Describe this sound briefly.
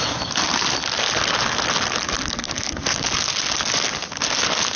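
Thin plastic bag of baby carrots crinkling and rustling in irregular bursts as it is handled and carrots are pulled out.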